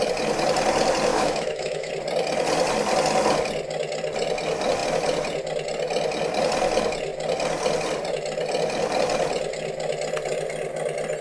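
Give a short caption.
Simulated engine sound from an Arduino engine-sound generator played through small amplified speakers, swelling and easing in revs and volume as the throttle is worked. The electric gear motors driving the 3D-printed tracks run along with it, the tracks going too fast.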